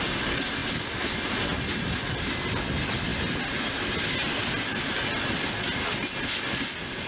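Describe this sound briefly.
Long freight train of open-top wagons rolling past close by on the broad-gauge LHS line, its wheels clicking over the rail joints in a steady clickety-clack over a low rumble, with a faint high whine from the wheels.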